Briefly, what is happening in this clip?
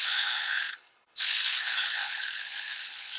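Milwaukee cordless electric ratchet running on the AC compressor's bolts in four separate runs, each starting loud and trailing off. The user thinks its battery is going low.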